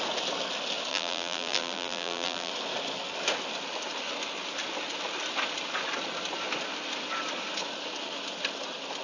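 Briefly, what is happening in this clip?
Rain falling on a car's windshield and roof, heard from inside the car: a steady hiss with many scattered sharp ticks of drops striking the glass and metal.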